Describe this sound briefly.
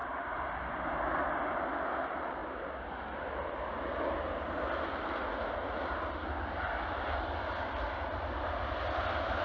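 Airbus A330-200 freighter's Rolls-Royce Trent 700 turbofans during the landing rollout.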